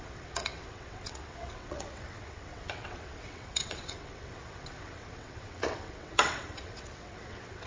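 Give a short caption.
Motorcycle clutch plates clinking as they are handled and slid by hand into the clutch basket: scattered light metal clicks.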